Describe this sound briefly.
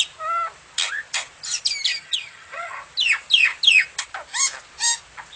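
Black-winged myna (jalak putih) singing: a long, varied run of sharp clicks and chattering mixed with short rising and falling whistles, coming in quick bursts.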